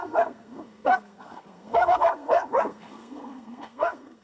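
Cocker spaniel barking: about ten short, high barks, some single and some in quick runs of two or three, over a faint steady hum.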